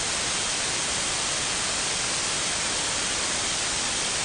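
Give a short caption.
Loud, steady static hiss that swamps the whole soundtrack. No gym or crowd sound comes through: the audio track of the old recording has failed.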